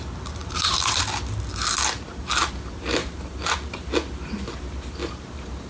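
A person chewing crunchy food with the mouth close to the microphone: a run of crisp crunches about every half second, loudest about half a second in and thinning out towards the end.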